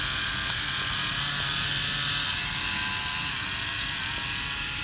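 Philips AquaTouch electric shaver, partly stripped down, its motor running steadily with a high, even buzz: the shaver is back to working at full power after having failed.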